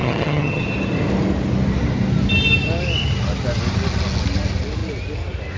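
Vehicle engines running in slow street traffic: a steady low rumble, with voices in the background.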